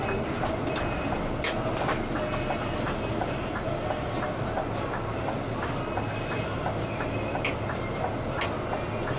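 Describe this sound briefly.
Cabin noise of a moving city bus: a steady engine and road rumble, with frequent short rattles and clicks from the interior fittings.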